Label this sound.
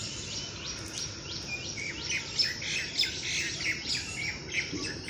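birds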